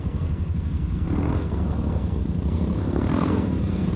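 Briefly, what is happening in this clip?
Honda Rancher 420 ATV's single-cylinder engine idling steadily, with the even low pulsing of its firing.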